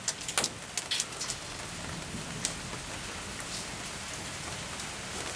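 Steady rain with the last of a hailstorm, falling on lawn and patio, with a few sharp ticks of small hailstones striking in the first second and a half.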